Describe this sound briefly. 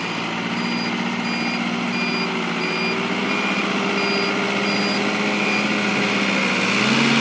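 Heavy-equipment diesel engines running steadily.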